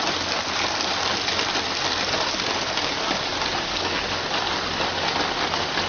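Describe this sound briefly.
Steady rain falling, an even hiss of rain without breaks.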